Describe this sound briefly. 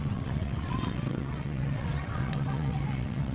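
Busy street crowd chatter over a steady low rumble of nearby motor traffic, with a few short sharp knocks.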